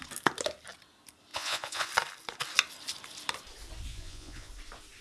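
Plastic tub and containers handled on a kitchen counter: a run of sharp clicks and taps of plastic on stone. Near the end, about a second of low rumble.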